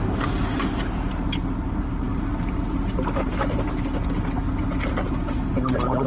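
Steady low hum inside a truck cab. About five and a half seconds in, a man lets out a long, low belch lasting over a second.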